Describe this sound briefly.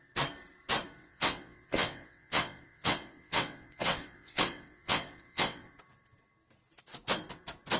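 A hammer striking steel on a truck's front-axle steering parts.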